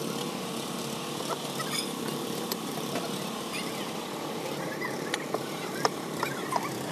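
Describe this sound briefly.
Scattered sharp metallic clinks and knocks of a steel pipe lever and hand tools working the hub nuts of a truck wheel, over a steady engine-like drone.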